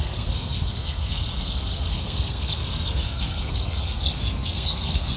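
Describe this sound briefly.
Many birds calling all at once, a dense, unbroken high-pitched chatter of small calls that runs on evenly without a break.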